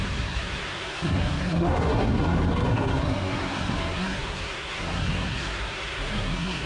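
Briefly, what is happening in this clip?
Thunderstorm-like sound.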